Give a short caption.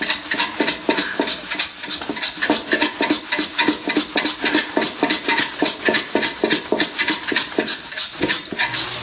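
Hand-operated plunger vacuum pump on a Topsider metal oil-extractor canister being worked in rapid, even strokes, building vacuum in the canister to suck engine oil out.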